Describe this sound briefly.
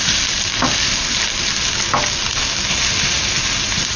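Chopped onion sizzling in hot oil in a stainless steel pan, stirred with a wooden spoon that knocks lightly and irregularly against the pan.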